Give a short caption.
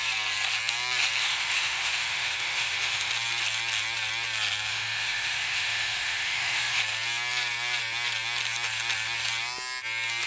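Taurus mini electric foil shaver running as it shaves moustache hair, a steady motor buzz whose pitch wavers up and down throughout.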